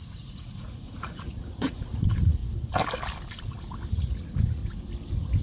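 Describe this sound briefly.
Hands and feet sloshing and splashing in shallow muddy water, with wet squelches and drips.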